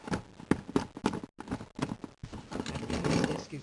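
Plastic Lego robot handled and knocked against a cardboard floor: a run of irregular sharp clicks and taps.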